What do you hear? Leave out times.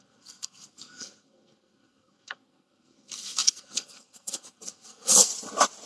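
Irregular light clicks, taps and rustles of hands and tools working around a clutch slave cylinder's bleeder valve and hose.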